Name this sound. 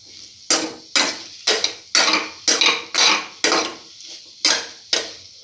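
stirring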